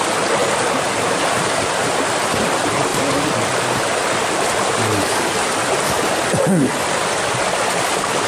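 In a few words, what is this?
stream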